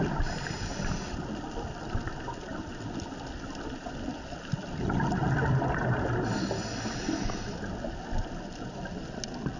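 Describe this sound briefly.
Scuba diver breathing through a regulator underwater: a short hissing inhale through the regulator.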